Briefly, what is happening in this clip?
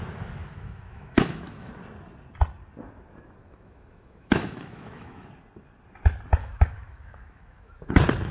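Aerial firework shells bursting.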